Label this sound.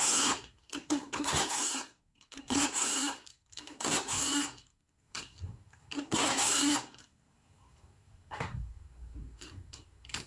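cordless drill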